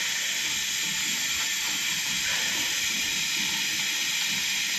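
Tap water running steadily into a small glass of hydrochloric acid and rock slurry and spilling over into a plastic bowl in a basin, diluting the acid: an even, steady hiss of running water.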